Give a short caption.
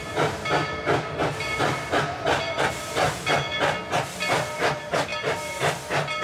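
Steam locomotive working past close by.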